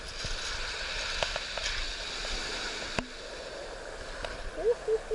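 Small sea waves breaking and washing over a pebble shore, a steady surf wash.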